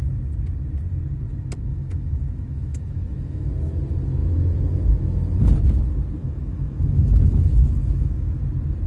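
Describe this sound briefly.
Steady low rumble of a car driving on a city road, heard from inside the car: engine and tyre noise.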